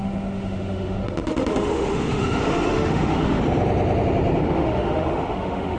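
Fireworks going off: a rapid string of about six sharp bangs within half a second, about a second in, over steady background noise.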